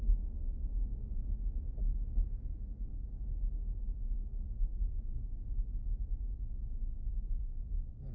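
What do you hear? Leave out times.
Road and engine noise heard inside a moving car's cabin.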